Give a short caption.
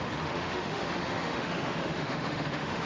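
Union Pacific mixed freight train passing close by.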